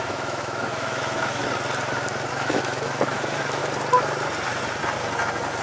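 A vehicle engine running steadily, with a few light clicks.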